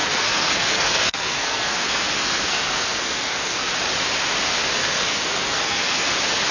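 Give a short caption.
Steady hiss of static from a weak analogue VHF television signal received over tropospheric propagation.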